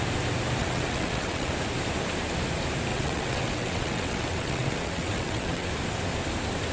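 Steady rain falling, a constant even hiss with no separate drops standing out.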